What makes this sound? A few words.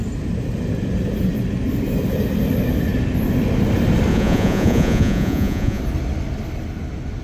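train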